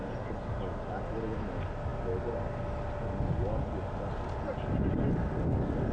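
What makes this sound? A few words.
police radio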